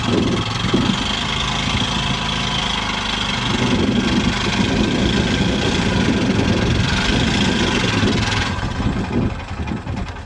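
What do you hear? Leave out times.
Auto-rickshaw's small engine running under load while the rickshaw is pushed through sand.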